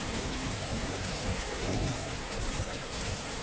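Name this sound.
thunderstorm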